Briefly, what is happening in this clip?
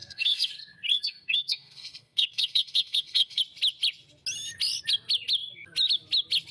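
White-rumped shama (murai batu) singing in full voice: long, high-pitched runs of fast, sharp repeated notes and trills, broken by a few brief pauses.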